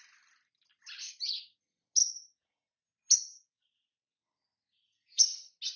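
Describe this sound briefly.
Caged sunbird calling.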